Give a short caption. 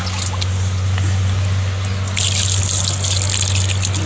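Water poured from a plastic jug over hands rinsing raw chicken pieces, splashing and dripping onto palm fronds.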